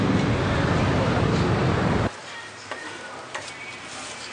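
Loud busy street noise with traffic for about two seconds, then a sudden cut to quieter stall sounds: a few sharp knocks of a cleaver chopping chicken on a wooden chopping board.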